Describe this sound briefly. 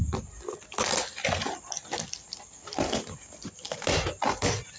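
Taped plastic courier mailer bag being torn open by hand: a string of short, irregular ripping and crinkling noises from the plastic and tape.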